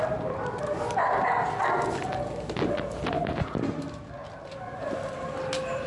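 A dog barking: a loud burst about a second in, then a quick run of short, sharp sounds around two and a half to three and a half seconds in.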